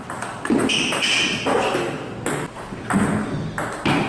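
Table tennis ball being hit by paddles and bouncing on the table in a rally. There are several sharp ringing pings, roughly half a second to a second apart.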